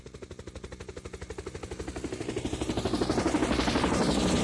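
Helicopter rotor chop, about a dozen beats a second, drawing nearer and growing steadily louder, with a sweep in pitch near the loudest point as it passes close.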